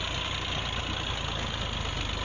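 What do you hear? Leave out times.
Sonalika DI-35 RX Sikander tractor's three-cylinder diesel engine running steadily under load as its tyres churn through mud and water, with the splash and spatter of the thrown mud.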